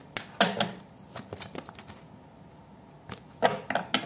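A deck of oracle cards being shuffled and drawn by hand: short riffles and snaps of the cards, loudest about half a second in and again near the end, with quieter handling between.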